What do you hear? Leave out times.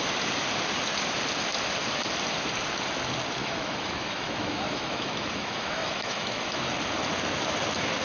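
A garden-hose sprinkler sprays water down onto a silicone-coated nylon (silnylon) tarp, making a steady hiss of falling water with scattered sharper drop hits.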